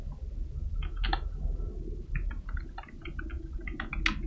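Computer keyboard keys clicking in quick irregular runs as a search query is typed, over a low steady hum. The typing starts about half a second in and stops near the end.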